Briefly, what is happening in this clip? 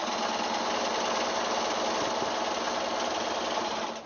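Bernina electric sewing machine stitching paired fabric squares.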